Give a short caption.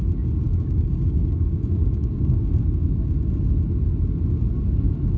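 Steady cabin noise inside a Boeing 757-200 descending on approach: the low, even rumble of the engines and airflow over the airframe, with a faint steady tone above it.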